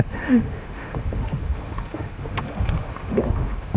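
Double-bladed paddle strokes on a kayak: short splashes and drips as the blades dip and lift, over a steady wash of moving water.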